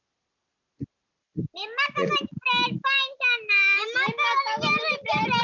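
A child singing in a high voice, starting about two seconds in after a near-silent pause, with some notes held steady.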